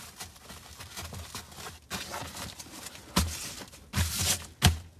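Fabric of a Smittybilt G.E.A.R. cargo liner rustling as hands fold a panel in and press it down onto its Velcro. A few soft thumps come in the second half, the loudest near the end.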